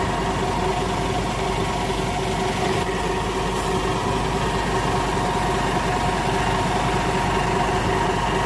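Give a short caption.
A bus engine idling steadily: a constant low hum with several steady tones that neither rise nor fall.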